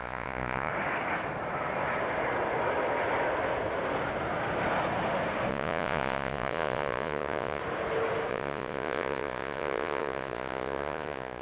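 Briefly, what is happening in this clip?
Twin-engine jet airliners passing low on landing approach, a Boeing 777-200ER first: steady jet engine noise with whining tones that slowly fall in pitch.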